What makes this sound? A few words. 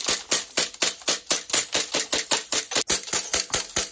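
airsoft pistol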